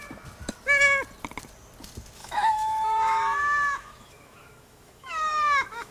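Ring-tailed lemurs calling: a short call about a second in, then several overlapping calls falling in pitch, and one more falling call near the end.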